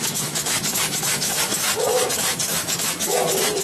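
Hand trigger spray bottle squirting degreaser in a fast run of short, faint sprays.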